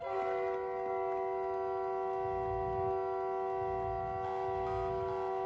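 Arena goal horn sounding one long, loud chord of several steady tones, starting sharply about a third of half a second in. A low pulsing beat runs underneath in the second half.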